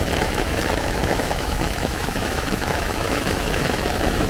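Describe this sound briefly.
Heavy rain falling on an umbrella held overhead and on the street, a steady, even noise.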